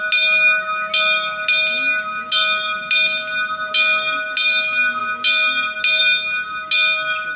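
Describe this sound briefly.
A single church bell tuned to E-flat, cast by Fratelli Barigozzi of Milan, swung full circle in the Italian 'a distesa' manner.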